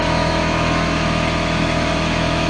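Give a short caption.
An air compressor runs steadily and loudly while it pressurizes a resin-casting pressure pot toward about 50 psi.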